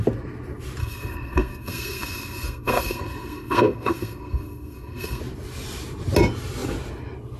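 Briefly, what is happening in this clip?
A disinfecting wipe rubbing and rustling over a rotary phone's metal handset cradle and bell, with scattered clicks and knocks as the phone is handled.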